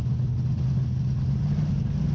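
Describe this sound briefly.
V8 dirt modified race car engine at racing speed, heard from the cockpit, its revs rising and falling through the corners.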